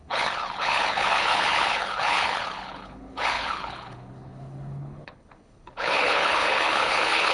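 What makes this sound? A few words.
power tool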